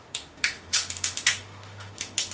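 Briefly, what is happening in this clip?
Cooked lobster tail shell cracking and snapping as hands break it open: a quick, irregular series of sharp cracks.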